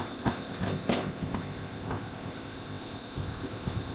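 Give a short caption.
Articulated low-floor tram running past on its rails.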